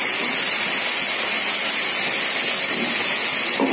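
Steady, even sizzling hiss from the hot pan of brinjal and besan sabzi, still cooking in the pan's heat with the gas just turned off. A short, louder noise cuts in near the end.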